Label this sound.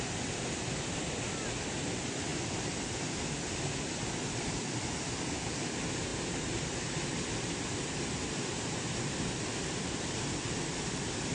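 waterfall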